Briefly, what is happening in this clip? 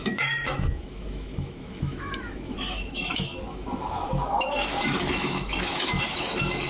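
Metal spatula clinking and scraping against a metal kadai as peanuts and dried red chillies are stirred while dry-roasting.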